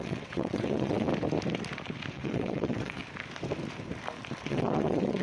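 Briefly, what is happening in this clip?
Bicycle tyres rolling over a gravel dirt track, with wind buffeting the microphone in swells and scattered small clicks and rattles.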